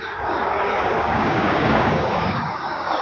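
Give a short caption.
Outdoor ambience.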